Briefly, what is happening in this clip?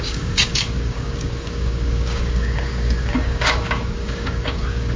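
Scattered metallic clinks and rattles of bolts, washers and a coil-over rear shock absorber being handled and fitted by hand.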